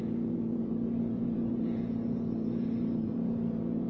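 A Ferrari 250 GT California's V12 engine running steadily and evenly. The car sits up on a jack in reverse gear, its wheels spinning free.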